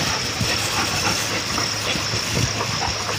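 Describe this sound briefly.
Bhotia dogs play-fighting, heard as faint scuffles and short dog growls and yips.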